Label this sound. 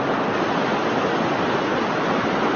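rushing noise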